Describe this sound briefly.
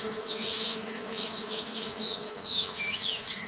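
Many small birds chirping through a steady high-pitched hiss.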